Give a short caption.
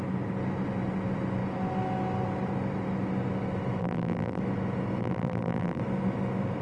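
John Deere T660 combine harvester's engine running steadily.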